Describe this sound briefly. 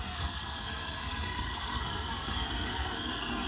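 LNER A3 steam locomotive Flying Scotsman approaching at low speed: a steady rumble mixed with the hiss of its steam exhaust.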